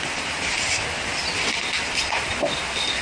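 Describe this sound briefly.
Sweet orange peel being torn off by hand: faint crackling and small snaps.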